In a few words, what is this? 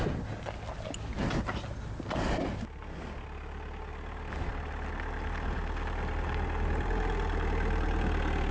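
bull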